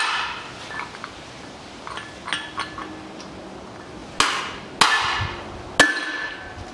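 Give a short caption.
Hammer blows on the rear wheel hub of a 2005 Land Rover Defender, knocking out the old wheel bearing.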